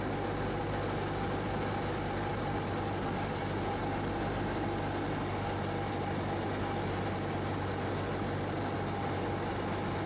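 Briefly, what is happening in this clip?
Cessna 172's piston engine and propeller running steadily in flight, heard from inside the cabin.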